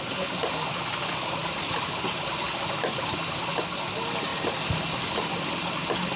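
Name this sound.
knife chopping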